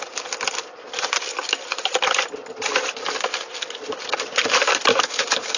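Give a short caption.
Unpacking a flat-packed office chair: cardboard, paper and plastic wrapping rustling, crinkling and tearing, with light clicks and clatter as plastic parts and hardware are handled.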